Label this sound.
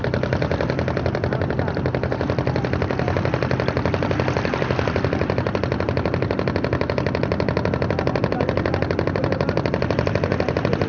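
boat engine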